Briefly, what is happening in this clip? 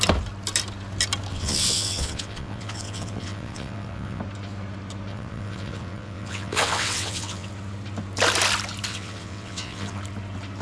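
Water splashing as a hooked bass thrashes at the surface.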